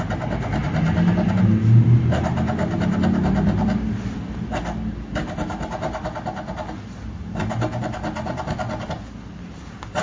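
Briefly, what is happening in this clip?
A coin scraping the scratch-off coating of a paper scratch card in rapid back-and-forth strokes.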